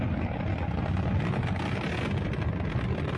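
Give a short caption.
Rocket engines firing in flight, a loud continuous rumble with crackle, heard from a distance.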